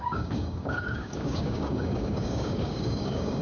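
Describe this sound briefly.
A JR East 115-series electric train running, heard from its front cab, its wheels clattering over the points as it crosses over to another track.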